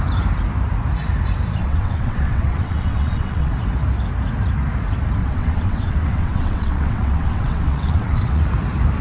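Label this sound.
footsteps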